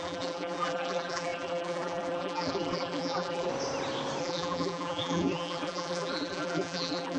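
Railway station ambience: a steady hum holds one tone throughout, while short high chirps, like small birds, come in a cluster around the middle, with a few soft knocks in the second half.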